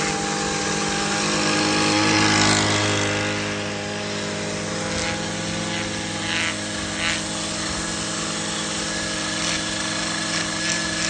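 Gas string trimmer running at high speed, its nylon line cutting grass around a small round plastic valve box cover. It gets louder about one to two seconds in, then settles to a steady drone, with a few sharp ticks later on.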